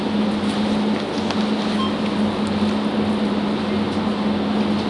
berlin, maybachufer: supermarkt - the city, the country & me: last day in the life of a supermarket
shopping in a supermarket (soundwalk)
the city, the country & me: january 7, 2012
Berlin, Germany